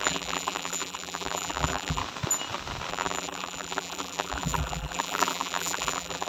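Light rain pattering on leaves and grass: an even patter of many small drops, with a few low thumps around five seconds in.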